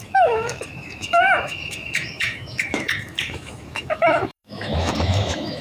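Baby macaques giving short, high, wavering calls, three of them: about half a second in, one and a half seconds in, and four seconds in. Scattered light clicks and taps come between the calls.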